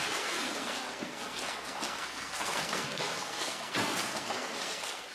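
Water splashing and sloshing as a person swims across an underground cave lake, with a sharper splash about four seconds in.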